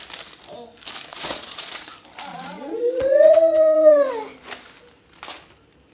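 Plastic wrapping crinkling as it is pulled off a YouTube Silver Play Button plaque. About two and a half seconds in comes one long high call that rises and then falls.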